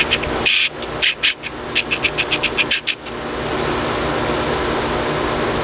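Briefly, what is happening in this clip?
Steady hum of ventilation fans.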